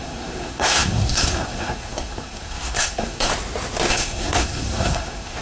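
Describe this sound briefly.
Plastic shrink-wrap being torn and peeled off a sealed trading-card box: faint crinkling with a string of sharp crackles and short tears.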